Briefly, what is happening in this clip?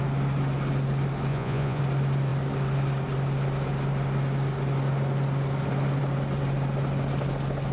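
Robinson R44 helicopter heard from inside the cabin during descent and landing.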